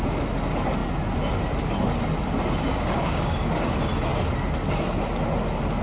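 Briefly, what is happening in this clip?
Running noise heard from inside a JR East GV-E400 diesel-electric railcar travelling at speed: a loud, steady rumble of the wheels on the rails, heaviest in the low end.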